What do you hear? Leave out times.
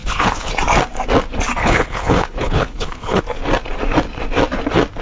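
Foam ice being bitten and chewed, a close, continuous run of many quick crunches of frozen ice.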